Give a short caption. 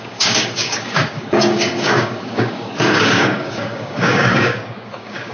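Handling noise from a laptop with a built-in webcam being moved and repositioned.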